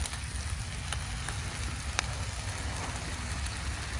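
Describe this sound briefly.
Chicken thighs sizzling in a cast-iron skillet over a propane camp-stove burner, a steady crackling hiss over a low rumble. A few light clicks come from metal tongs as vegetables are piled onto the meat.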